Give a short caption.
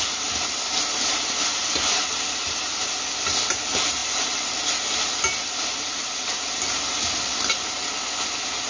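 Beef steak cubes and vegetables sizzling in a hot stainless steel pan, with steady frying hiss, while metal tongs and a spoon stir and toss them, clicking and scraping against the pan many times.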